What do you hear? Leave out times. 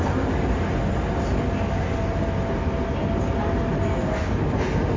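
Yokohama Municipal Subway 3000A train with Mitsubishi GTO-VVVF control, heard inside the passenger car while running: a steady rumble of wheels on rail.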